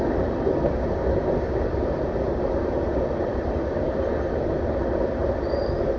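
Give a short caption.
Running noise of a moving passenger train heard at an open coach doorway.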